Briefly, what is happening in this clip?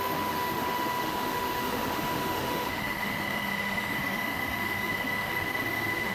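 Steady aircraft engine noise: a constant rushing with a high, level whine, without any blast or impact.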